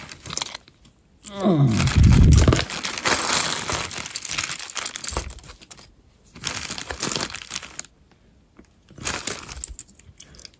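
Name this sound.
jewelry rummaging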